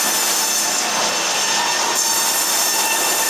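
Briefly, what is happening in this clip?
A six-foot double-cut band headrig sawing a log as the carriage carries it through the blade. A steady high whine runs over a continuous mechanical rattle and rumble.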